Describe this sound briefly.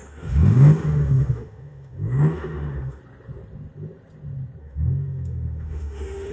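An off-road 4x4's engine revs in repeated bursts, its pitch rising with each surge, as it drives through deep mud.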